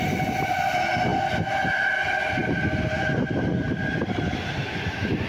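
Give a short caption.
Two red Slovenske železnice electric multiple units moving through a station: a steady rumble of wheels on the rails.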